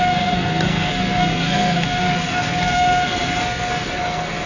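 Locomotive horn sounding one long, steady note that stops about four and a half seconds in.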